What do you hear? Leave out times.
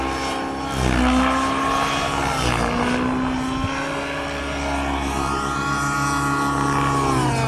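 Align T-Rex 700 radio-controlled helicopter flying aerobatics.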